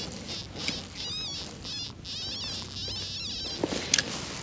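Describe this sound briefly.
A hand digger scraping and turning loose, dry soil.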